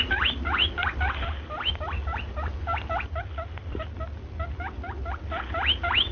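High, rapid squeaks, each rising sharply in pitch, in quick runs of several with short gaps between, over a low steady rumble; set to a hare as its call.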